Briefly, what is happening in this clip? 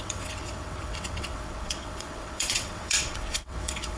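Light plastic clicks and taps as two snap-together plastic gearbox housings are handled and clipped together: a handful of scattered clicks.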